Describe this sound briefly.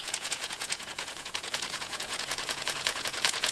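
Plastic bag crinkling as static grass fibres are poured from it into the plastic pot of a static grass applicator: a dense run of small crinkles and clicks that grows louder.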